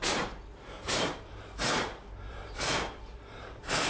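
Five short, sharp puffs of breath close to the microphone, evenly spaced about one a second.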